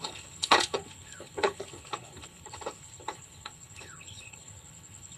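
Irregular sharp clicks and knocks from the bamboo poles of a lift-net frame as a man climbs it. The loudest knock comes under a second in, with scattered lighter ones after.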